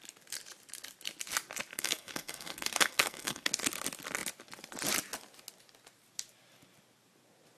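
Foil Topps Match Attax card packet being torn open and crinkled by hand, a crackling that stops about five and a half seconds in.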